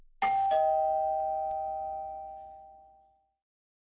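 Two-note ding-dong doorbell chime: a higher note about half a second in, then a lower note a moment later, both ringing on and fading away over about three seconds.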